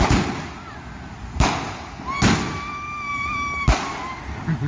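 Aerial fireworks bursting overhead: a quick double bang, then single sharp bangs every second or so. A steady high whistle lasts about a second and a half and is cut off by one of the bangs.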